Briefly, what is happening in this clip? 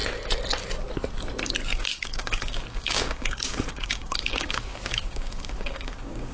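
Close-miked eating of small cooked sea snails: a scatter of sharp little clicks and taps as the shells are handled and the meat is picked out with a toothpick, with chewing.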